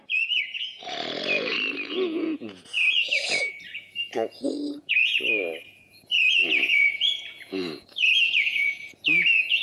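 Small songbirds chirping in short, repeated phrases of high calls that dip in pitch, with brief pauses between phrases.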